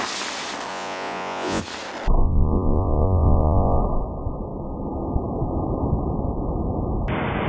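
Hiss of a small hand-torch flame with breath being blown out, then, about two seconds in, a sudden loud, deep, muffled whoosh as a cloud of cornstarch dust blown through the flame ignites into a fireball.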